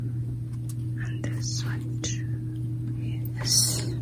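A faint whispered voice with breathy hisses, the strongest near the end, and a couple of small clicks over a low steady hum.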